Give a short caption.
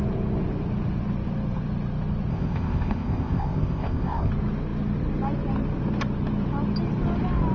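Outboard motor of a center-console powerboat running at speed as it passes close by.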